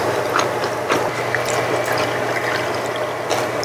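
Soju being poured from a glass bottle into a small shot glass, a light trickle with a few faint clicks of glass.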